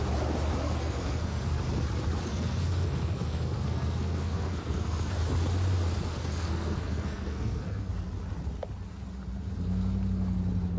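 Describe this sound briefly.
4x4 off-road vehicle's engine running under load as it wades through lake water.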